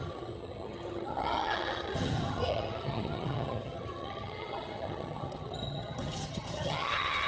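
Indoor volleyball rally: a volleyball is struck, and players and spectators call out, with the sound ringing in the gym. Near the end the crowd gets loud, cheering as the point is won.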